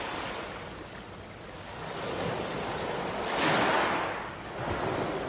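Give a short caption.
Small waves washing up a beach of round black pebbles (mongdol), each surge rolling the pebbles with a rattling hiss as the water runs up and draws back.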